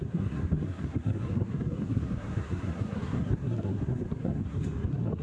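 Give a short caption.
Loud, unsteady low rumble of moving air buffeting the phone's microphone.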